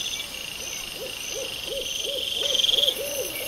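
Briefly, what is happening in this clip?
Insects chirping.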